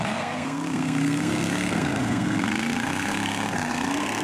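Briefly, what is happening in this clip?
Engines of lifted square-body Chevy trucks revving hard.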